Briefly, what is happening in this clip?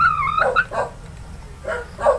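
A hen calling.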